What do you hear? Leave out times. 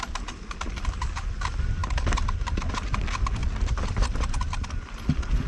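KingSong S22 electric unicycle ridden down a rough dirt trail: wind buffeting the microphone over the tyre's rolling rumble, with a dense run of clicks and knocks as the wheel and its suspension take the bumps.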